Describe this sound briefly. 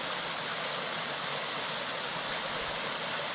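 Clear mountain stream running, a steady, unbroken rush of water.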